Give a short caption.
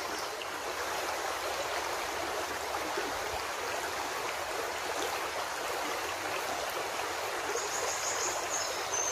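Shallow creek running steadily over a rocky bed: an even, continuous babble of water.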